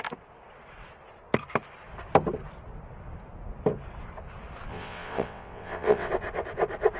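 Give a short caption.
Hand saw cutting a dry log in quick back-and-forth strokes.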